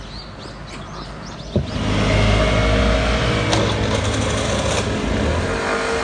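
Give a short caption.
A vehicle goes by.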